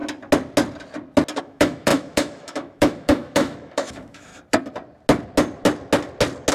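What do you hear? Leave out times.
A hammer driving a screwdriver against the lugs of a fat 3-inch conduit lock nut on a steel breaker panel.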